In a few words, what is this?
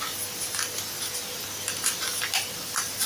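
marker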